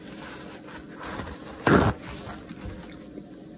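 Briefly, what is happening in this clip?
Eating and handling noises: plastic-gloved hands pulling apart a rotisserie chicken.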